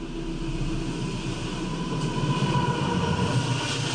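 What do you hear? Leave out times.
A CC20-series diesel-electric locomotive passes close by on the adjacent track.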